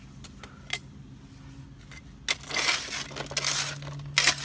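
Steel shovel scraping and dropping soil back into a trench over corrugated drain pipe: three rough, crunching strokes, starting about halfway in, with a single knock before them.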